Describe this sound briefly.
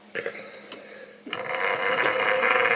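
00-gauge model train running on sectional track: the locomotive's small electric motor whirs steadily with the wheels rattling over the rails, growing louder as the train comes close.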